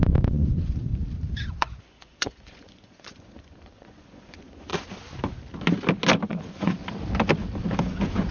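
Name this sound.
charcoal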